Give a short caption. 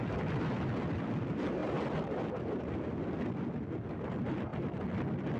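Steady wind buffeting the microphone on a moving vehicle, mixed with the running noise of the vehicle and its tyres on the road.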